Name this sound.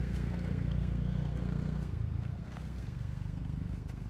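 rumble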